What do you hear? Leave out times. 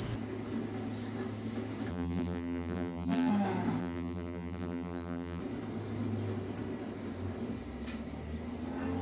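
CNC plasma table gantry drives humming as the machine runs a scribe over steel plate, the hum changing as the axes start and stop.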